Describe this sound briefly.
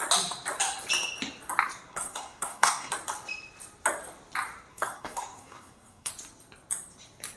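Table tennis balls clicking off rubber paddles and the table in quick rallies.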